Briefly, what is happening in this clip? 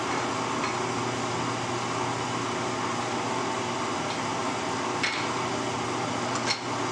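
Steady electric machine hum that holds an even level throughout.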